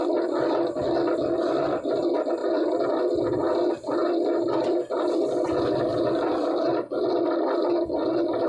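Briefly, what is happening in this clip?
Steady, even running noise of factory machinery in a corrugated box workshop, with faint scattered ticks from corrugated board sheets being handled.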